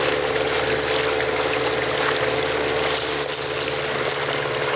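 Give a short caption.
Motorboat engine running at a steady drone over the hiss of water and air moving past the boat.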